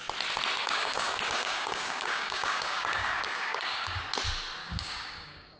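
Audience applauding, with single sharp claps standing out from the general clapping. The applause dies away near the end.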